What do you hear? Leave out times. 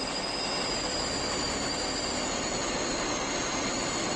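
Bristell XL8 light aircraft's cockpit noise while landing. The engine and propeller run steadily, with a high whine that glides slowly lower as the power comes back.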